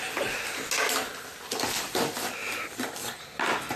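A few light knocks and clatters of toys being handled, about four short strikes spread roughly a second apart.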